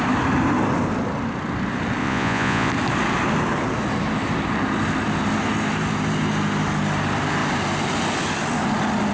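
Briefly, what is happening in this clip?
Busy road traffic with cars passing, and the siren of a Chevrolet Express ambulance responding in emergency mode.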